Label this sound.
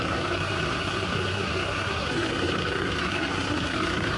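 4x4 engine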